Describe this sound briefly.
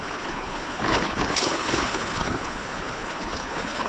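Steady rushing of a fast-flowing river, with a few brief louder sounds over it.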